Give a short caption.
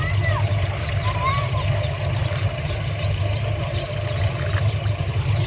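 Steady low hum of an engine running in the distance.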